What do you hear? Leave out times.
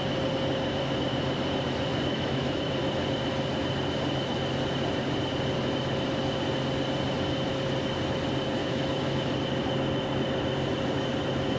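BR Standard Class 4 4-6-0 steam locomotive No. 75014 standing with steam escaping.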